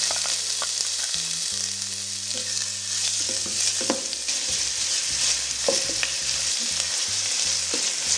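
Diced red onion frying in hot oil and rendered pork fat in a stainless steel pot, a steady sizzle with scattered knocks and scrapes of a wooden spoon stirring it. The onion is being fried until translucent.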